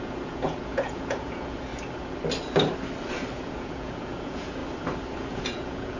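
A few light knocks and clinks as a milk carton and a glass measuring cup are handled on a wooden counter, the loudest about three seconds in as the carton is set down.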